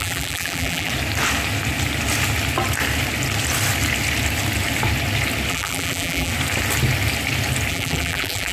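Turkey necks frying in oil in an open pan: a steady sizzle with scattered short pops and crackles.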